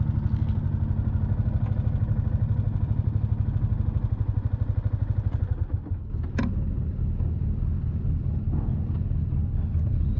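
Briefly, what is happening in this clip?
Motorcycle engine running at low speed and idling, with a steady low pulsing hum.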